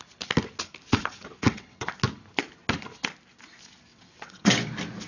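A quick run of sharp slaps and taps on a concrete driveway, about four a second for some three seconds, then one louder scuffing burst near the end.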